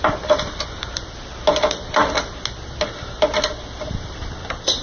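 Light metallic clicks and clinks of a socket wrench and extension worked at a motorcycle's fork triple-clamp bolts. They come in small irregular clusters, several with a brief ring.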